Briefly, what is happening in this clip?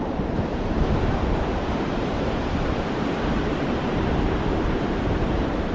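Gulf of Mexico surf washing steadily onto the beach, with gusty wind buffeting the microphone.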